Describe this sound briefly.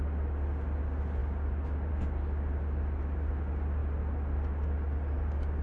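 Steady cabin noise of a jet airliner at cruise altitude, heard inside the cabin: a constant deep rumble of engine and rushing airflow that does not change.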